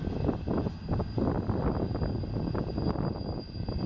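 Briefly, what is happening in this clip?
Empty intermodal well cars of a BNSF freight train rolling past: a steady rumble of steel wheels on rail with repeated clicks and clunks.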